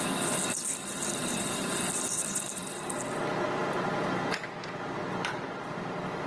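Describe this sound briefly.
Metal lathe turning a steel part under cut: the lathe's motor and gears run with a steady whine while the tool shears off stringy chips with a hiss.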